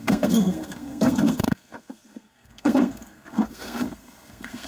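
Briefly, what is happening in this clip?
Handling noise from an acoustic guitar being lifted and moved about: irregular knocks and bumps against its body.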